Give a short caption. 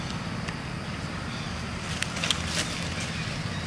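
Crackling and rustling of dry leaf litter as young monkeys scamper across it.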